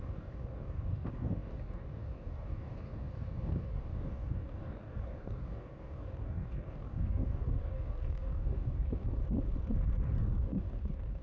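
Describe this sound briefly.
A BMX bike being ridden, its tyres rumbling steadily over the ground.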